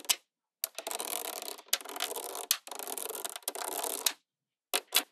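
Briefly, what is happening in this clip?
Small magnetic balls snapping together in sharp single clicks.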